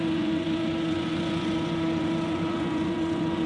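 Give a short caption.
Gas-engine stand-on leaf blower running steadily, a loud even hum that holds one constant pitch.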